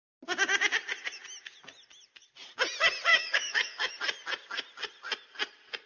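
A single loud bang, like a gunshot, just at the start, followed by a person laughing hard in rapid bursts that run on, with a short lull partway through before picking up again.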